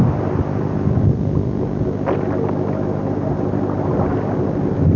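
Fishing boat's engine running with a steady low drone, with a low thump near the end.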